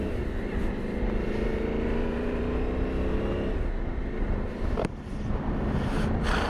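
Yamaha Ténéré 700's parallel-twin engine pulling away. Its tone rises steadily for about three and a half seconds, drops at a gear change, then runs steadily under a low rumble. A single sharp click comes about four and a half seconds in.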